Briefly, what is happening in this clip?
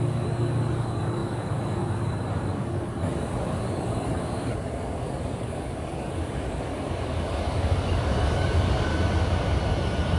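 Boeing 767-300's two turbofan engines spooling up for takeoff: a steady low hum.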